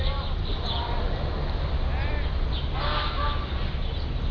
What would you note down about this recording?
Birds singing, Chicken sounds, Sound of the waves, Goose calls, Traffic Sound, Small village